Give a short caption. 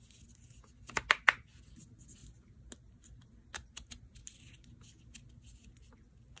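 Leather fidget slider worked back and forth in the hand, its top layer snapping into place with sharp clicks and faint leather rubbing between them. The clicks come irregularly, sometimes in quick pairs.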